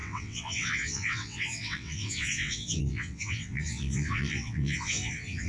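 Cast net being hauled in through shallow water by its rope: faint, scattered dripping and small splashes as the net drags across the surface, with one soft thump about halfway through.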